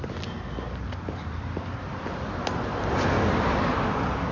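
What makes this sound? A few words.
footsteps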